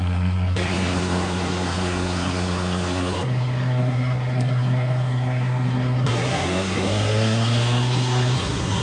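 Diesel engine of an XCMG (Xugong) 260 road roller running at raised revs, its pitch climbing at the start and changing in steps as the controls are worked, with a tone rising from about six and a half seconds in and falling away near the end.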